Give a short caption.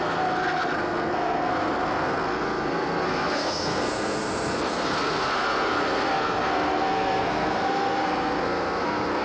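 Racing kart engine running hard under the onboard camera, its note rising and falling as the kart speeds up and slows through the corners.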